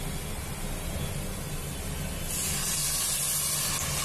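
Hot water poured into a pan of fried masala paste, hissing loudly as it hits the hot spices, starting about two and a half seconds in, over a steady low hum.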